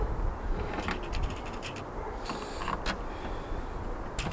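Scattered clicks, knocks and a brief scrape of a bolt and metal bracket being worked into a riv nut by hand, the riv nut's threads tight from being over-squeezed, over a steady low rumble.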